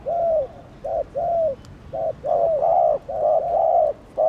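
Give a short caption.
Spotted dove (cu gáy) giving its 'gù' coo.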